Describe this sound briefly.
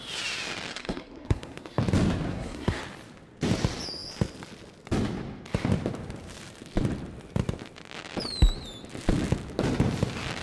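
Fireworks display.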